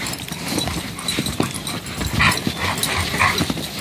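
Alaskan Malamutes playing in snow: irregular paw steps and scuffling, with a few short dog sounds in the second half.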